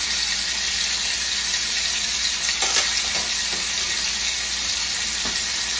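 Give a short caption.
Steaks sizzling steadily in a hot frying pan.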